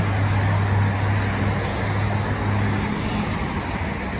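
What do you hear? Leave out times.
A car engine idling steadily, a low even hum.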